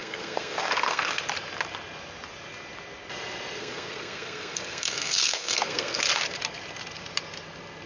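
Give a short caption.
Car tyre rolling over and crushing brittle objects.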